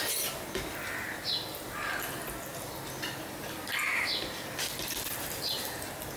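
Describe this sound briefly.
Eating sounds of a hand mixing and scooping rice and fish curry on a steel plate.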